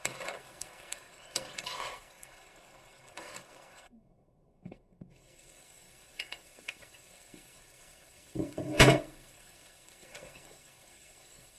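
Chicken pieces in a thick sauce sizzling in a frying pan while a spatula scrapes and stirs them. The sound drops out briefly about four seconds in, and a single sharp clank comes a little after nine seconds.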